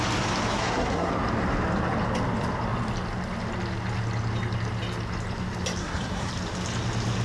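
Steady low motor hum under an even rushing noise, with a couple of faint clicks.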